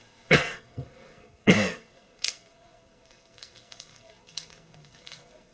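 Two short coughs about a second apart, followed by a few light clicks of a puzzle cube's layers being turned by hand.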